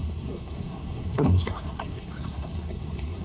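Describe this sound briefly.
Kayak paddling.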